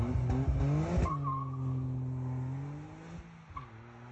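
A car engine revving hard in quick rising pulls. About a second in there is a sharp click with a brief squeal, then the engine settles into a steady note that slowly sinks in pitch.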